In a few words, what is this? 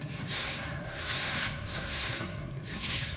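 broom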